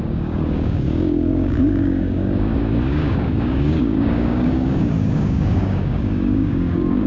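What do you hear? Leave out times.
Motocross bike engines on a track, revving up in repeated rising sweeps and dropping off again, sometimes several at once, over a steady rumbling din.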